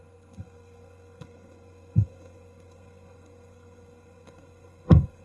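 Handling noise at a desk: a few soft knocks and bumps from a hand on the desk or computer, the loudest and sharpest about four and a half seconds in, over a faint steady hum.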